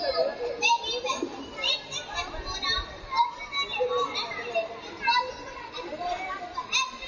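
Several children's voices talking and calling over one another, high-pitched and continuous.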